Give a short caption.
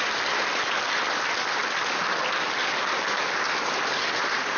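The last notes of a harp and string ensemble fade away.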